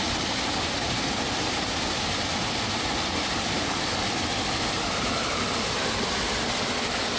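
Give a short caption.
Small waterfall spilling over rocks into a shallow pool: a steady, even rush of splashing water.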